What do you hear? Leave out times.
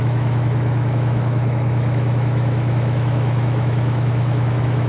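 Fire engine's diesel engine running steadily, a constant low drone with no change in pitch or level.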